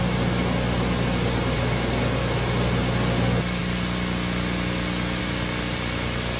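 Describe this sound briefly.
Steady hiss with a low electrical hum, the background noise of an old analogue videotape recording.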